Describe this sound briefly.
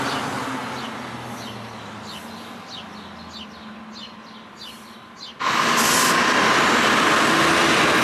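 FDNY fire trucks driving past on an emergency response, sounding air horns and sirens over their running engines.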